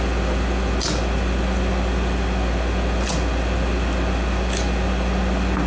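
Fingers pressing and poking into sticky honey slime in an open plastic tub. A few sharp little clicks and taps sound over a steady low hum.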